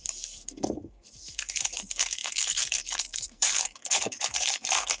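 Foil wrapper of a baseball card pack being crinkled and torn open by hand: a few handling clicks, then from about a second and a half in a dense, crackly rustle of foil.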